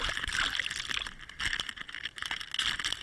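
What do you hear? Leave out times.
Water Wolf underwater fishing camera being hauled in on its line, heard through its waterproof housing: a faint steady hiss underwater.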